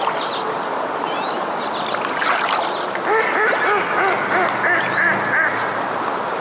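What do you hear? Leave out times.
Small waves lapping and splashing against shore rocks, a steady wash with scattered small splashes.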